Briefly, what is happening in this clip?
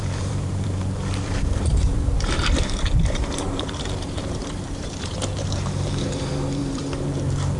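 A steady engine-like hum in the background that fades in and out.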